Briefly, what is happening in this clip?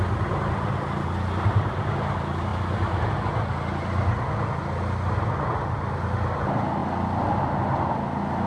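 Heizohack HM 8-500K woodchipper and the tractor powering it running steadily under load, chipping logs fed in by a crane grapple.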